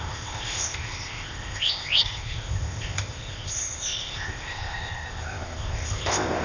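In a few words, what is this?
bird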